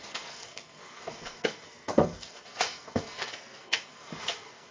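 Scattered soft knocks and scrapes as thick energy-bar dough is scooped out of a stainless steel stand-mixer bowl and into metal loaf pans, about six in all at uneven intervals.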